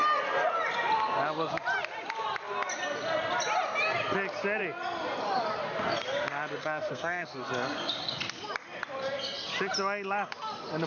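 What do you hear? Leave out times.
A basketball bouncing on a hardwood gym floor during live play, with the voices of players, coaches and spectators echoing in a large hall.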